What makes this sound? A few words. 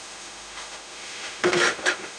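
liquid pouring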